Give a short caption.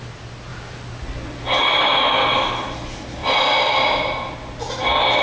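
Heavy breathing.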